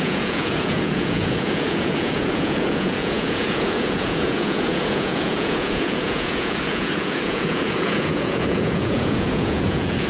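Sea surf washing and breaking over jetty rocks, a steady rushing noise, with wind buffeting the microphone.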